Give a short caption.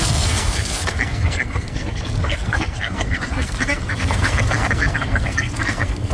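A group of ducks quacking repeatedly as they crowd in to be fed, with a steady low rumble underneath.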